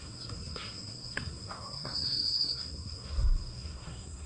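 Steady, high-pitched chorus of crickets and other insects in the forest, with a few short bird calls answering each other and a brief trill about two seconds in. A soft low thump about three and a half seconds in.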